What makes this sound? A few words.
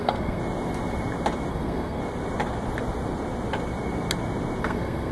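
clicks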